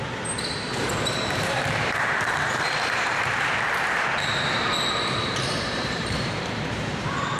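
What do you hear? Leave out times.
Basketball bouncing on a hardwood court, echoing in a large gym hall, with players' voices in the background.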